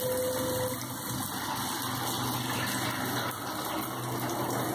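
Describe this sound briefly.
Jalebi batter frying in hot ghee in a wide pan, a steady sizzle.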